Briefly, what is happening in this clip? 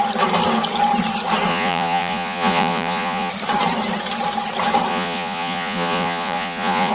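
Water pouring from a thin tube and splashing onto a toy tractor and into its plastic trailer.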